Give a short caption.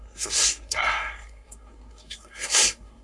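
A person blowing their nose into a tissue.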